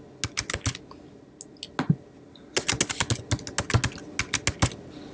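Typing on a computer keyboard as a password is entered and then typed again to confirm it. A quick run of keystrokes, a few scattered taps, then a longer fast run that stops about five seconds in.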